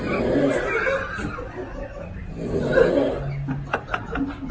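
People laughing and snickering, coming in breathy swells rather than words.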